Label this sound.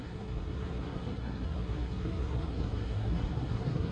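blower dryer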